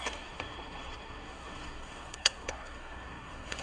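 Light metallic clicks and a clink as the red-hot steel hammer head is turned on the anvil face, the sharpest about two and a half seconds in, over a steady low hum.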